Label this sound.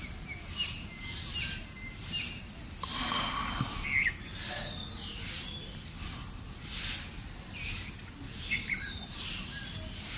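birds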